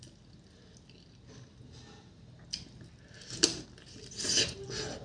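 Close-up eating sounds: a person biting and sucking at a cooked chicken foot eaten by hand, with wet mouth noises and short sharp clicks, the loudest click about three and a half seconds in. The first couple of seconds are quiet.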